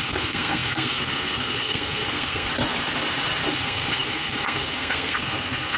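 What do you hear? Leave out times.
Pumpkin fritters deep-frying in hot oil in a frying pan.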